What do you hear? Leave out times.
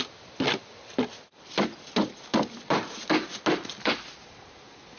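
Apples being smashed with a hammer on a wooden board.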